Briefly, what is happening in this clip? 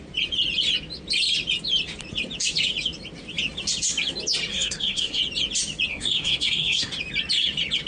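Baby chicks peeping: many short high-pitched chirps overlapping without pause.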